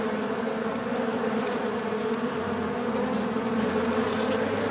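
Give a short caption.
Many bees buzzing at a beehive: a dense, steady hum with no break.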